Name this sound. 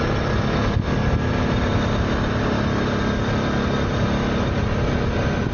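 ATV engine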